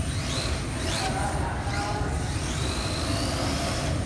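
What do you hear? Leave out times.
Electric motors of 1/10 scale RC drift cars whining, the pitch rising and falling again and again as the cars throttle up and ease off through their drifts.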